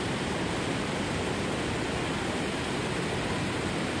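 Small waterfalls spilling over rock ledges into a river: a steady rush of falling water.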